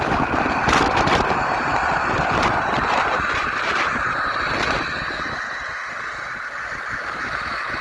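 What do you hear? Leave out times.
Strong gusty wind buffeting the microphone, rumbling and swelling in gusts. A steady rough, hiss-like tone runs underneath.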